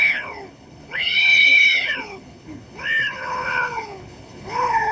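Cats in a hostile face-off yowling: a string of four long, drawn-out yowls, each a second or more and sliding down in pitch at its end, the later ones lower. Threat yowling, the warning calls that come before a cat fight.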